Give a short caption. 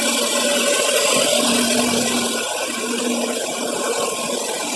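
Steady machinery noise inside a ship's machinery space.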